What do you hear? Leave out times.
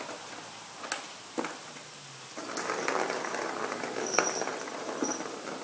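Plastic ball rolling and clicking around the circular track of a cat's whirly ball toy as a cat bats at it: a few light clicks.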